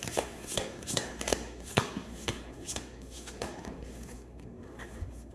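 A tarot deck being shuffled by hand: a run of quick card snaps and slides that thin out over the last two seconds.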